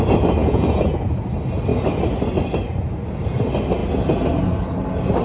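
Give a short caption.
SBB ETR 610 (Astoro) electric train running out of the station.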